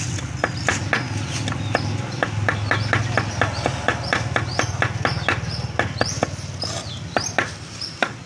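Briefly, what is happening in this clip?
Large kitchen knife chopping garlic on a wooden cutting board.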